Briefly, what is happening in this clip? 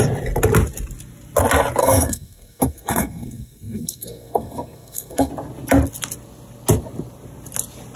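Tech Deck finger BMX bike clattering on a hard surface during finger tricks: a run of irregular small clicks, taps and knocks as its wheels and frame hit down.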